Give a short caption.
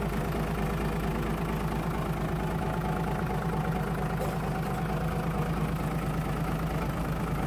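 Yamaha SX420KS four-cylinder inboard marine diesel idling steadily, heard close over the open engine hatch.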